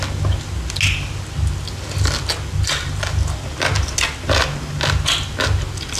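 Close-miked eating sounds: wet chewing and irregular mouth clicks from eating seaweed salad and raw fish, with one sharper click about half a second in, over a low steady hum.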